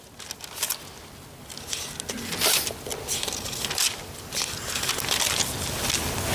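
Thin Bible pages rustling and flicking as many people in a congregation turn to a passage. The flicks are scattered at first and grow busier after about two seconds.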